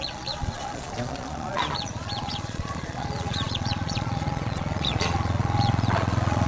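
Birds chirping in short, high, repeated peeps, while a low engine drone grows steadily louder over the second half.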